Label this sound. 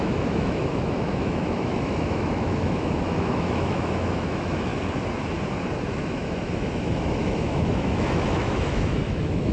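ocean surf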